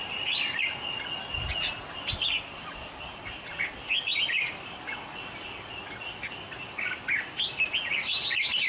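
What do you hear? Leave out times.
Red-whiskered bulbuls chirping and singing in quick, short phrases over a steady high-pitched tone.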